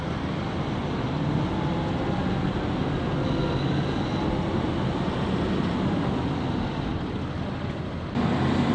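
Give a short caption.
Big farm tractor diesel engines working hard under load, pulling a loaded Tatra dump truck.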